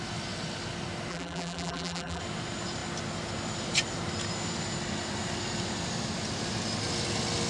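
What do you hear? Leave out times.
New Holland T7 tractor's diesel engine running as it drives across the field with a grain trailer, slowly growing louder as it approaches, with a few sharp knocks.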